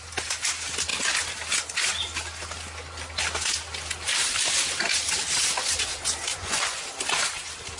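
Dry coconut fronds and fallen sticks rustling and snapping underfoot and in the hands, in a quick, irregular series of sharp cracks.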